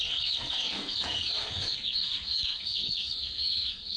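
A brood of newly hatched Cornish Cross chicks peeping together: a continuous chorus of many overlapping high-pitched chirps.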